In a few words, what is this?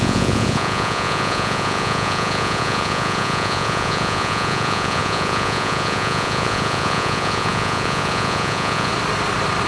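fire engine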